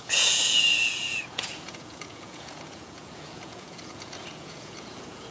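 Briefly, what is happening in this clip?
Bicycle ridden along a paved street: a steady rumble of tyres and wind on the microphone.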